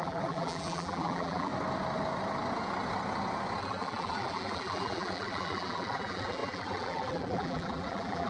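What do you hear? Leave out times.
Lisbon heritage electric trams running past on street track, amid city traffic.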